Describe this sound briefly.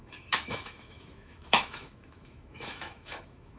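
Hand tools being handled and sorted while assembling an e-bike: a run of separate short clinks and knocks.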